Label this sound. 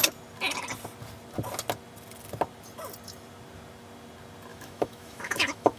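glass bottles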